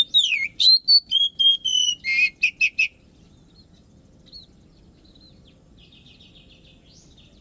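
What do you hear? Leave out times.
Oriental magpie-robin singing.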